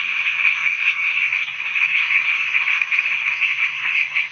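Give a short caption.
Dense chorus of many frogs croaking, a steady mass of overlapping calls.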